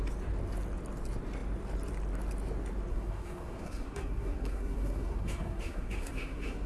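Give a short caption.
A man chewing and slurping a mouthful of instant fried noodles (mie goreng).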